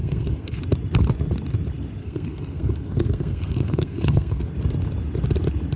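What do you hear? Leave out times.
Wind rumbling on the microphone of a camera on a moving bicycle, with scattered light clicks.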